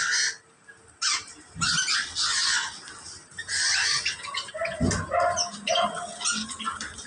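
Several birds in a mixed-species aviary chirping and calling in short, overlapping calls, with a couple of low thumps.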